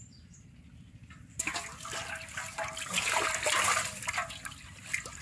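A fish thrashing in a metal pot of water, splashing and sloshing loudly from about one and a half seconds in.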